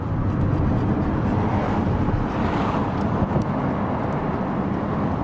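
Road and wind noise inside the cabin of a moving car: a steady rush of air over the microphone, swelling briefly about two and a half seconds in.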